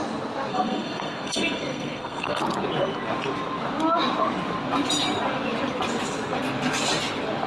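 Café ambience: a steady background murmur of distant voices, with a few light clicks and clinks.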